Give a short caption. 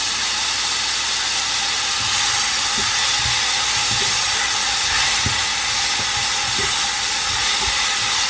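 Sliced button mushrooms, onion and garlic sizzling in butter in a nonstick frying pan, a steady hiss, with occasional soft knocks of a spatula stirring them.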